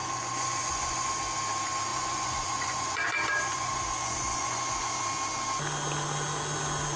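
Tilt-head stand mixer running steadily as it beats a cookie dough base, its motor stepping up to a higher pitch about six seconds in as the speed is raised. A brief clink sounds about three seconds in.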